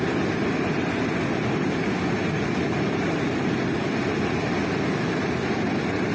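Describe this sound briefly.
Steady rushing of fast river water spilling over a weir's sloped concrete apron.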